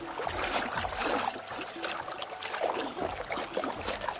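Floodwater sloshing and splashing irregularly as people wade through a river, dragging a fishing net.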